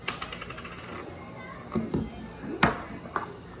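Plastic lid of a jar of styling gel being twisted, a quick run of about a dozen clicks in the first second, followed by a few separate knocks.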